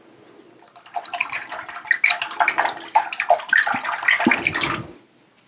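Water splashing in the sink as a safety razor is rinsed between shaving strokes, lasting about four seconds and then stopping.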